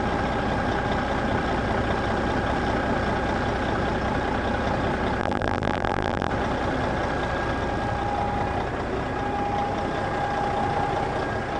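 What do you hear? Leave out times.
Tractor engine idling steadily, a dense even rattle with a steady high whine over it.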